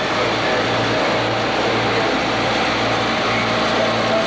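Large farm tractor's diesel engine running steadily as the tractor drives past.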